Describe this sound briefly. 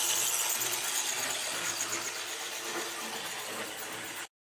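An old model railway locomotive running on the track, its motor and gears whirring and rattling, a little bit noisy.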